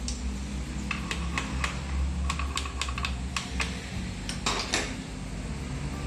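Light metallic clicks and taps from a long screwdriver and the internal parts of an automatic transmission being worked loose inside its aluminium case. The clicks come in an irregular string, bunching up about five seconds in, over a low steady hum.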